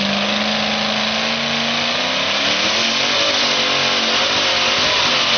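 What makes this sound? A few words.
truck engine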